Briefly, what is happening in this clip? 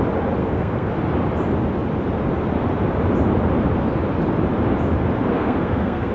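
Erupting volcanic fissure vent throwing up lava and gas: a steady low rushing noise that swells and eases slowly in loudness.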